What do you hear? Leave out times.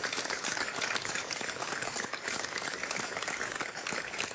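Concert audience applauding, a dense, steady mass of hand claps.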